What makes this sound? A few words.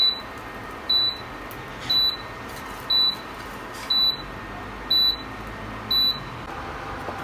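induction cooktop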